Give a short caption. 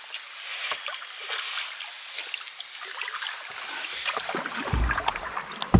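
Paddling a folding open canoe on open water: faint paddle strokes, small splashes and drips.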